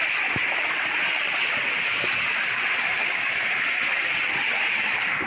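Shallow mountain stream flowing steadily over rocks.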